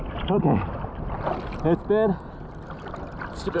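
Water sloshing and lapping around a surfboard at the surface, with two short vocal sounds, the second rising in pitch.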